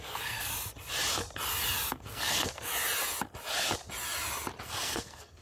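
Hand air pump being worked in quick, regular strokes, each stroke a rushing whoosh of air pushed through a hose into an inflatable kayak's chamber. The strokes stop near the end.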